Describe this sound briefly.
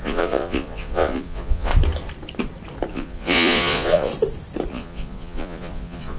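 People chewing and crunching snacks close to the microphone, with many small crisp clicks.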